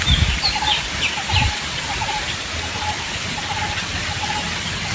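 Birds calling faintly, one repeating a short note about twice a second, with a few quick higher chirps near the start, over a thin steady high whine. Two low thuds, near the start and about one and a half seconds in, are the loudest sounds.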